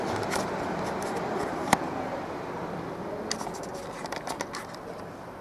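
Indoor room ambience with scattered light clicks and one sharp knock about two seconds in.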